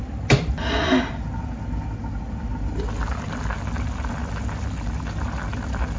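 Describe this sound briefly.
Chicken adobo simmering under a glass lid in a frying pan: a steady low bubbling, with a few light clicks.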